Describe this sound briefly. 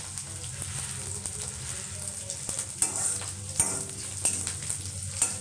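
Tadka of green chillies, ginger, garlic and cumin sizzling in hot oil in a steel kadhai, with a steady hiss throughout. A spatula stirs and scrapes the pan, giving frequent short clinks and scrapes.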